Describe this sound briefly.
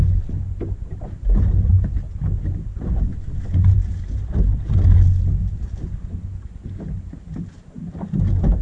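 Wind buffeting the microphone aboard a small boat drifting with its engine off: irregular low rumbling gusts.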